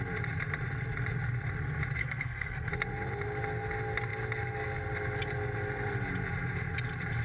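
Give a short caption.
Polaris RZR side-by-side engine running under way, heard from inside the open cab.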